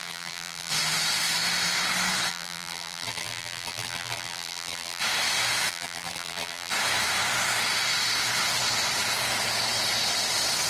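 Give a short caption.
UH-60 Black Hawk helicopter running on the ground: a steady, loud turbine whine and rush.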